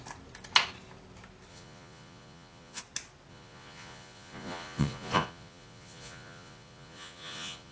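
Scattered sharp clicks and knocks as a multimeter and its test leads are handled and set down on a workbench, loudest as a pair about four and a half seconds in, with a soft rustle near the end.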